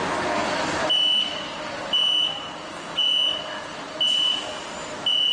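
Shanghai Metro train door-closing warning: a high beep sounds five times, about once a second, signalling that the doors are closing. Before it comes about a second of rushing noise.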